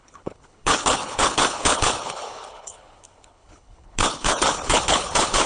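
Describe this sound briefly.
Pistol fired in three rapid strings during a timed practical-shooting stage: about eight shots.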